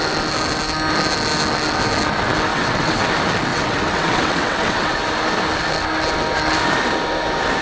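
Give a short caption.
Electric motor and propeller of a Bixler 2 RC foam plane whining steadily, heard from the onboard camera, with wind rushing over the microphone.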